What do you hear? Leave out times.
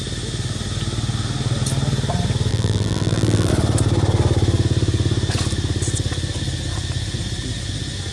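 Two motor vehicles passing by.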